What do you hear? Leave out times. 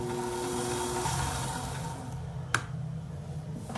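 Small benchtop metal lathe running, its three-jaw chuck spinning with a brass crankshaft held in it.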